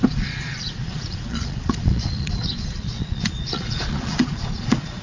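Large knife chopping through fish onto a round wooden chopping block: about seven sharp strikes at uneven intervals, the loudest two about half a second apart near the end, over a steady low background noise.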